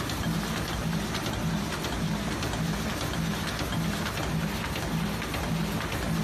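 Aluminium foil roll die-cutting machine running: a steady mechanical clatter with a low beat a little over twice a second and scattered sharp clicks.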